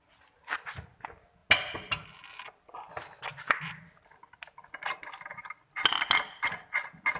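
Metal clicks and clanks of a socket ratchet and pulley holder tool working the nut off a Honda Vario 125's front CVT drive pulley, with one sharp clank about one and a half seconds in and a run of quick clicks near the end.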